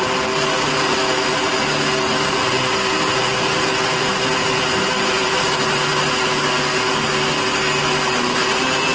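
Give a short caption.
Countertop electric blender running on a load of leaves and water, pulping them into green juice.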